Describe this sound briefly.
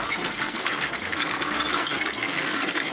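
Small child's bicycle with training wheels rolling over paving: a steady clattering rattle.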